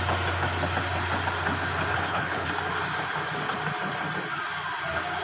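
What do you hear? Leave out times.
Bulldozer's diesel engine running steadily while pushing dirt fill, with a strong low drone.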